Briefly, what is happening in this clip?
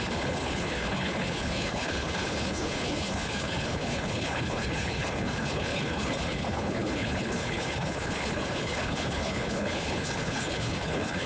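Freight train's tank wagons rolling past close by: a loud, steady noise of steel wheels running on the rails, with a faint high ringing over it.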